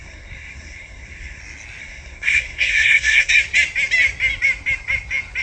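Waterfowl on a pond calling: a fast run of loud, repeated nasal calls, about four a second, that starts about two seconds in over a faint low background.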